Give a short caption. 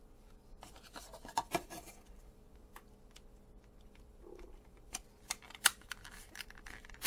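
Plastic case of a Ross RSR-292 pocket radio being handled and pressed together: light rattling and scraping.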